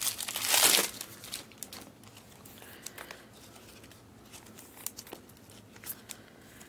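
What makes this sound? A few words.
card pack wrapper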